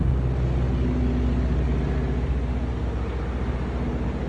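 Boeing Stearman biplane flying overhead, its radial engine and propeller making a steady drone that grows slightly fainter toward the end.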